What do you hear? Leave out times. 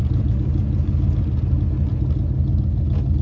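1968 Dodge D300 tow truck's engine running steadily, with a few light clicks.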